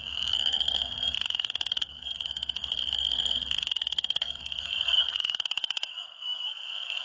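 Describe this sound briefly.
Western chorus frog calling.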